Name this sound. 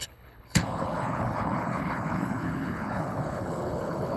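gas torch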